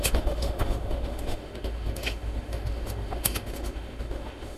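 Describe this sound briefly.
Close-miked eating sounds: a person chewing fried chicken and rice eaten by hand, with many irregular sharp clicks and crunches from the mouth.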